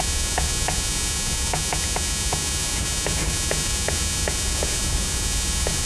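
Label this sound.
stylus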